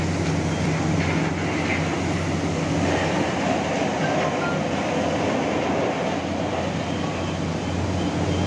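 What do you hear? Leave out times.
Heavy diesel engine of a Hitachi EX1200 excavator on a floating crane running steadily while loading coal: a constant deep engine drone with a faint high whine over it.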